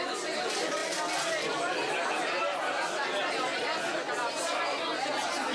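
Indistinct chatter of several people talking over one another.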